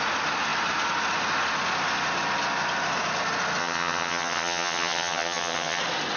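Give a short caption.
Heavy diesel farm machinery running steadily.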